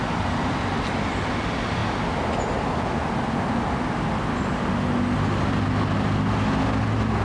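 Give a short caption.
Outdoor road-traffic noise: a steady hiss of passing traffic.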